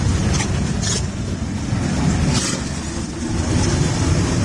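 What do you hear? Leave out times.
Many motorcycle engines running together in a steady low drone as a large group of bikes rides by.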